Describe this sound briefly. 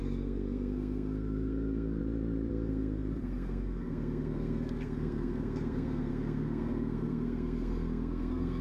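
Kawasaki Z900's inline-four engine running as the bike is ridden at a gentle, steady pace, still coming up to operating temperature.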